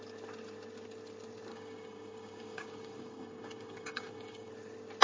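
Soft rustling and light clicks of shredded lettuce, red cabbage and carrot being laid onto a slice of bread, over a steady hum, with one sharp click near the end.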